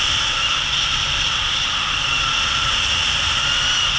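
Steady rush of airflow over the camera microphone of a tandem paraglider in flight, an even hiss with a low rumble underneath.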